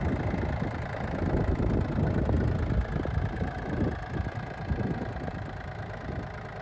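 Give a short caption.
Yanmar F24D compact tractor's three-cylinder diesel engine idling steadily.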